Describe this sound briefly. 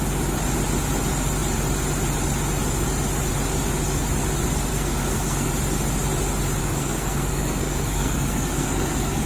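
Heavy diesel engine idling steadily, with no revving or change in speed.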